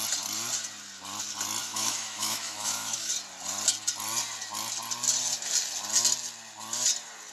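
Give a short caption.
Petrol brush cutter running hard while cutting through weeds and scrub.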